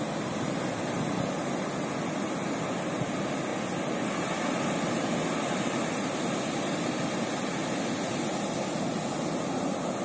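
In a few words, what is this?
ocean surf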